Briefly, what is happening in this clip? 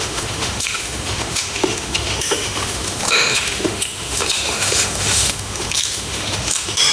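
Close-miked eating of pork bone soup: wet chewing, sucking and slurping sounds throughout.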